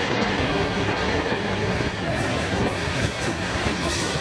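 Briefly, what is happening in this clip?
Loaded freight cars rolling past at speed: a steady rumble of steel wheels on rail, with clickety-clack over the rail joints and a few sharp clicks.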